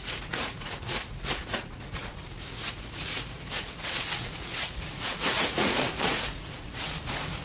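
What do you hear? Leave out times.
Large plastic biohazard waste bag rustling and crinkling as it is shaken open, filled with air and squeezed by hand.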